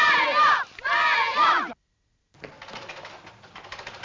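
Children shouting and yelling, several high voices at once during a scuffle, cut off abruptly just under two seconds in. After a brief silence there is only faint, indistinct background noise.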